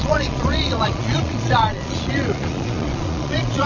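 Ski Nautique G23 wake boat's inboard engine running steadily under way, a low drone mixed with the rush of the wake, with a man talking over it.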